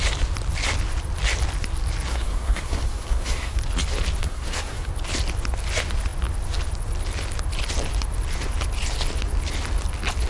mown meadow, quiet crickets, walk